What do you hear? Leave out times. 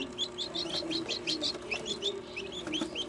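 Newly hatched lavender guinea fowl keets peeping.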